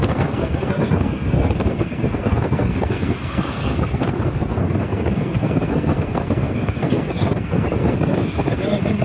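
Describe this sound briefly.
Road and wind noise in a car travelling at motorway speed: a steady rush of tyres on tarmac.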